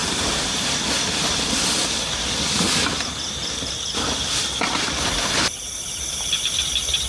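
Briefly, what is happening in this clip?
Night chorus of crickets, a steady high pulsing trill.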